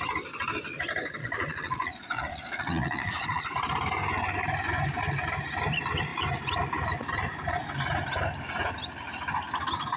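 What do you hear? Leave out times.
Tractor's diesel engine running hard under load as the tractor drives through loose sand, its pitch rising and falling with the revs.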